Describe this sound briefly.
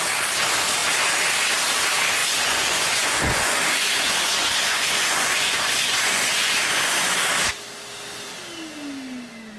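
Excel Dryer Xlerator hand dryer blowing a loud, steady rush of air, triggered by hands under its sensor.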